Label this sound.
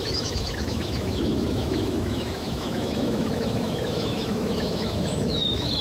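bird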